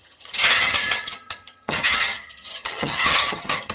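Metal climbing-anchor hardware clinking and rattling in three loud bursts as force is applied to the anchor, with a faint metallic ring.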